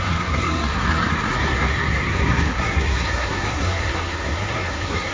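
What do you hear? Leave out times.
A train running with a steady low rumble.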